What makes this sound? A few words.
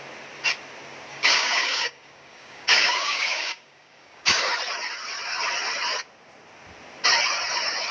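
rain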